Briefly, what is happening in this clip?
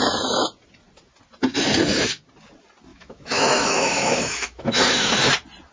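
DeWalt 18V XR cordless drill/driver running in a dozen or so short bursts, taking fasteners out of the aluminium cockpit panels.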